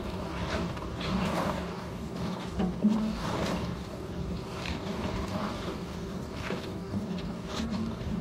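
Wooden spoon stirring pasta, broccoli and tomato in an enamelled cast-iron Dutch oven: faint, repeated soft swishes and scrapes, about one a second, over a low steady hum.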